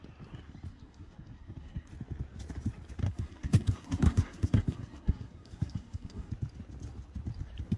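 Hoofbeats of a Tennessee Walking Horse mare moving at a brisk gait over dry grass: a quick run of dull thuds that grows loud as the horse passes close about three and a half seconds in, then softer.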